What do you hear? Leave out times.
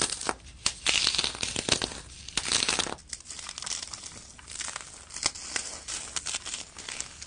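Fingers crushing and breaking paste-coated dry floral foam: dense, crisp crackling and crunching.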